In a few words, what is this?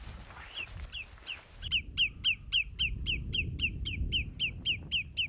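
animal call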